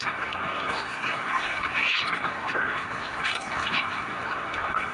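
Hand squeezing and kneading raw boneless chicken pieces in a thick wet marinade in a steel bowl: faint, irregular squelching with a few small clicks, a slightly louder squish about two seconds in.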